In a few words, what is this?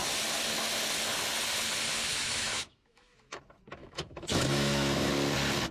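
power tool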